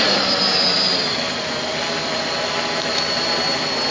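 Quadcopter's electric motors and propellers humming steadily as it hovers, holding altitude and position, over a steady hiss. A brief louder swell comes right at the start and a short rise in pitch near the end.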